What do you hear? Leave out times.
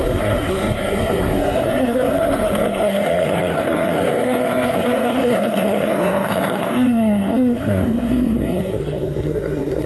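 Two-stroke 700 twin engine of a Ski-Doo Mach 1 prostock drag snowmobile. It revs up and holds a steady pitch while staged.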